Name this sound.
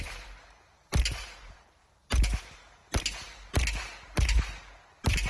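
rifle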